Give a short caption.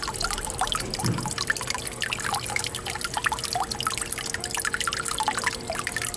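Water falling from a PVC pipe outlet into a small garden pond: a steady trickle and splash, thick with small drips, over a faint steady hum.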